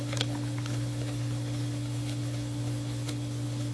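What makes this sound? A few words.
alarm clock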